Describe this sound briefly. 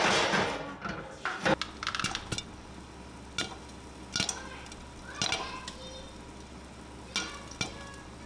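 Popcorn kernels popping in a covered saucepan on a gas burner: sharp single pops scattered all through.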